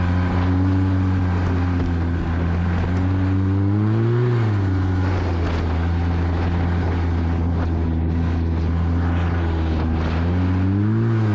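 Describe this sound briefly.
Arctic Cat 1100 Turbo snowmobile engine running under way at speed, its pitch rising and falling a few times as the throttle changes, with a rushing hiss of wind and track over it.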